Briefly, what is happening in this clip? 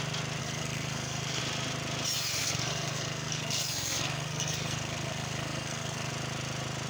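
Petrol-engine-driven circular saw with a carbide-tipped blade cross-cutting acacia logs.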